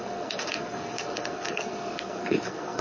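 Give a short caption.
Light clicks and taps of hands handling vape gear, a small e-liquid dropper bottle and a dripping atomizer.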